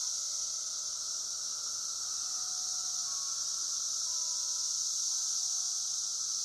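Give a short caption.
Chorus of Brood X periodical cicadas.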